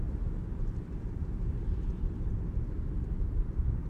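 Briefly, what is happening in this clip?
Lisunov Li-2's nine-cylinder ASh-62IR radial piston engines running as the aircraft taxis.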